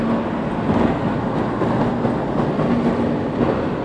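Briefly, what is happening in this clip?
Steady road noise inside a moving car's cabin: tyres rumbling on a paving-block road under a steady engine drone.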